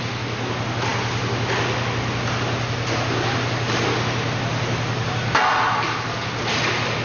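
Inline roller hockey being played in an indoor rink: scattered short clacks and scrapes from play, with one sharp bang about five seconds in, over a steady low hum.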